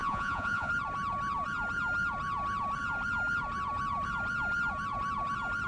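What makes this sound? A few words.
ambulance siren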